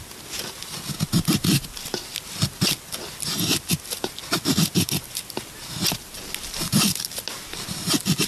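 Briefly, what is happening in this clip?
Knife blade shaving curls down a stick of wood to make a feather stick.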